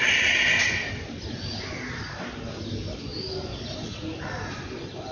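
A short, loud rush of hissing noise about a quarter second in, lasting under a second. After it, faint bird chirps come now and then over a low outdoor background.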